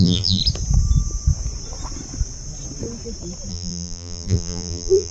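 Insects droning steadily at a high pitch in the rocky scrub, with a quick run of falling chirps in the first second.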